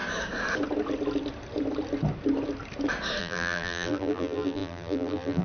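Bottled water cooler gurgling as air bubbles glug up through its 5-gallon jug: spells of rushing water alternate with a string of short low glugs, about every three and a half seconds. A low knock comes twice.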